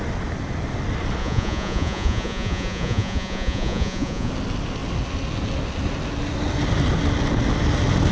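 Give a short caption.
Wind rushing over the microphone and tyres rolling on asphalt as a mountain bike coasts fast downhill.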